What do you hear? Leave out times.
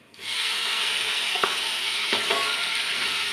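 Chopped tomatoes sizzling in hot oil and fried onions in an aluminium pot.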